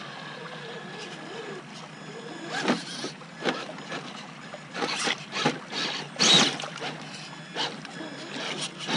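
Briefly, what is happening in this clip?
Traxxas TRX-4 RC crawler driving through a shallow creek, its electric motor and gears whirring over a steady trickle of stream water.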